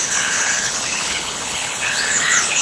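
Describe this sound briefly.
Birds chirping and whistling over a steady hiss.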